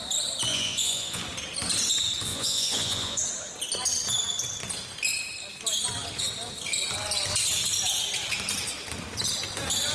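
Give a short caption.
Basketball being played on a hardwood gym floor: the ball bouncing, sneakers squeaking and voices calling out, echoing in the hall.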